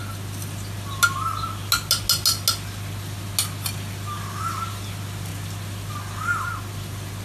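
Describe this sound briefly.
A metal spoon clinking several times in quick succession against a clay mortar.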